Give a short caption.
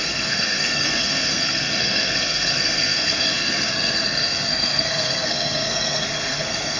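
Coleman 413C two-burner camp stove with both burners running: a steady rushing hiss of pressurized burning fuel.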